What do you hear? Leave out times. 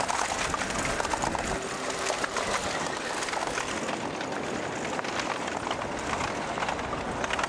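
Bicycle rolling over cobblestones: a continuous dense rattling clatter of tyres and frame.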